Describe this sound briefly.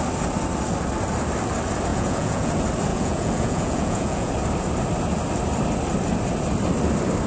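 John Deere 5530 tractor-mounted Dasmesh 912 rice combine harvester running steadily under load, cutting and threshing: engine and threshing machinery together in one continuous din, with a faint high whine above it.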